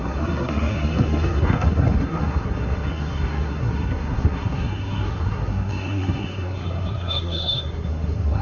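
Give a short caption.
City traffic heard from a moving two-wheeler: a steady low rumble of the ride and road.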